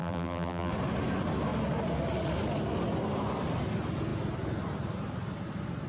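Road traffic noise: a steady rushing that swells through the middle as a vehicle passes, then eases off.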